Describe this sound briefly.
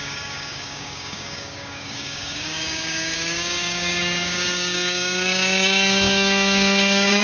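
HobbyKing Swamp Dawg RC airboat's brushless outrunner motor and 5.5-inch propeller whining, growing louder as the boat approaches.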